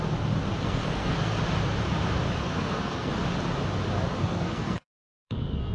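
Heavy rain pouring, with traffic running on the wet road below as a low hum under the rain. Near the end the sound cuts out for about half a second and comes back duller.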